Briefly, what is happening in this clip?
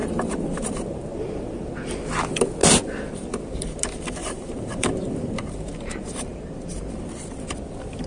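Short metallic clicks and clinks as a BMW E36 door latch striker, with its repaired dome light switch, is handled and fitted back onto its bolt on the door pillar.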